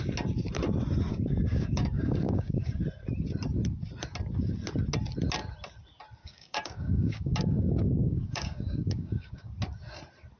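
Handling noise from a phone carried while walking: irregular sharp clicks and ticks over a low, surging rumble, fading out briefly about six seconds in.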